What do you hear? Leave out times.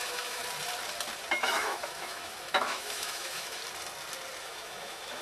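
Tomato and red-chilli paste frying in hot oil in a kadai, being fried down (bhuna) with a steady sizzle.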